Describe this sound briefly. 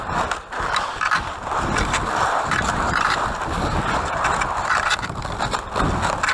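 Fischer cross-country skis hissing and scraping as they glide along a classic track in crusty snow.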